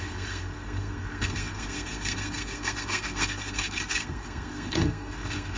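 Cotton-tipped cleaning tool wiping and rubbing across a metal nail-stamping plate in a run of short scratchy strokes. A single sharp knock comes about five seconds in, the loudest moment.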